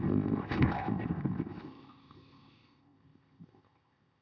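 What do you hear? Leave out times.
Scuba diver's regulator exhaust.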